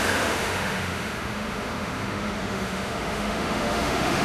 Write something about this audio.
20211010 PlaçaCentreCivicCarrer Humans Traffic Noisy Annoying
Urban Ambience Recording at the square in front of the Baró de Viver Centre Cívic, by Caracas Street, Barcelona, October 2021. Using a Zoom H-1 Recorder.
Annoying, Humans, Noisy, Traffic